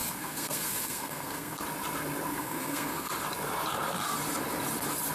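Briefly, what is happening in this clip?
Thick art cards being handled and swapped one after another: faint papery slides and a few light taps of card against card.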